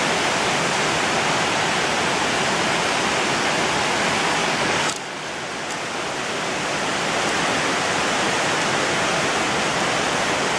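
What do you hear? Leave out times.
A steady rushing noise with no tones in it, like falling water or wind.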